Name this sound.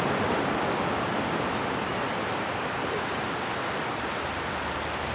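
ambient noise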